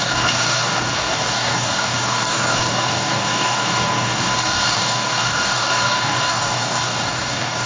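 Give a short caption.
Band sawmill running steadily as its blade saws lengthwise through a mahogany log: an even machine noise with a few steady high tones over it.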